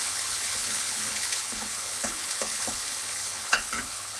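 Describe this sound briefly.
Ground onion paste sizzling in hot oil in a kadhai.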